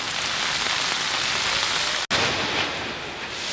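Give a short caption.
Heavy rain falling, a dense, even hiss.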